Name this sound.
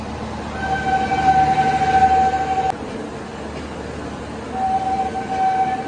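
train horn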